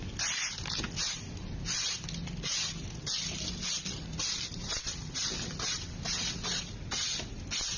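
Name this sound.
hand saw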